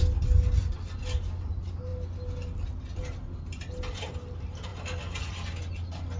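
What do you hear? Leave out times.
Scattered light clicks and scrapes of steel mechanic's wire being fished through the sheet-metal channel of a pickup's bed side.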